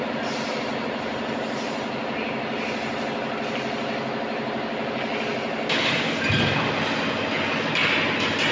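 Workshop machinery running with a steady hum. About five and a half seconds in, louder irregular metallic rattling and clinking of galvanized wire mesh being handled joins in.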